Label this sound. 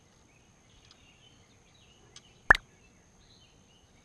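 golf shot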